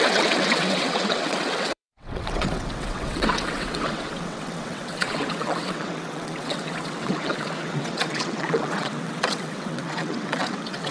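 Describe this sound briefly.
Water splashing as a small bass is let go over the side.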